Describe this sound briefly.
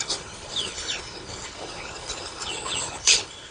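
Old copper windings being worked out of a swimming pool pump motor's stator by hand with a tool.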